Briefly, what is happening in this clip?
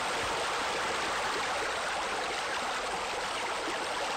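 Loud, steady rush of cascading water from a pool waterfall feature.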